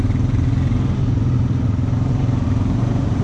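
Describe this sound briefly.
ATV engine running steadily under way on a muddy trail, with a few brief louder rushes of noise over it.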